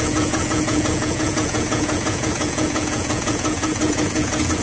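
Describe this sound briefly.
HighTex 733-30 long-arm industrial straight-stitch sewing machine running at speed through thick felt.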